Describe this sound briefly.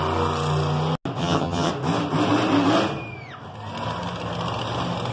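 Monster truck engines running loud and revving up and down as the trucks drive across the dirt arena.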